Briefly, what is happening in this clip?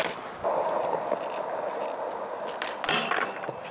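Skateboard wheels rolling on concrete, with repeated sharp clacks and impacts as the board pops and lands.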